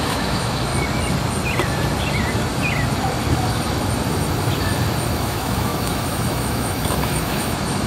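Outdoor ambience: steady background noise with insects chirping in a faint, regular high pulse, and a few short chirps about one and a half to two and a half seconds in.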